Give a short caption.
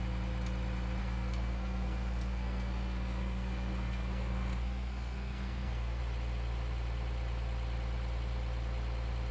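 Bucket truck's engine idling steadily, driving the hydraulic pump as the boom is lowered.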